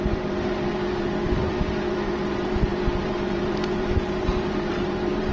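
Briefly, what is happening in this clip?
Steady background hum holding a few fixed tones, with irregular soft low thumps throughout.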